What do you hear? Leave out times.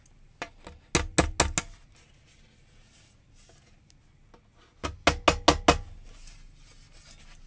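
Soft-faced mallet tapping the flange of a sheet-aluminum nose rib over a form block to shape its nose radius.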